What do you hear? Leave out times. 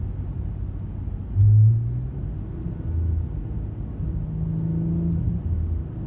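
Mercedes C-Class engine with an AWE Track exhaust, heard from inside the cabin while driving: a steady drone at cruising speed.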